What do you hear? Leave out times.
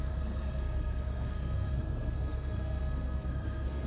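Helicopter engine and rotor running steadily on the ground before takeoff, heard from inside the cabin: a deep, even rumble with a steady whine over it.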